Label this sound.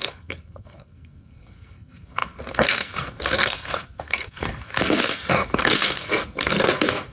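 slime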